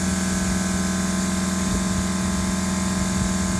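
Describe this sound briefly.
Gravity-feed paint spray gun hissing steadily as it sprays compressed air and paint, over a steady low machine hum.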